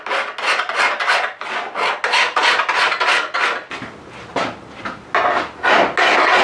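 Hand file rasping across the bevel of a forged steel knife blade in quick, repeated strokes. The strokes are softer at first, pause briefly past the middle, and are louder from about five and a half seconds in.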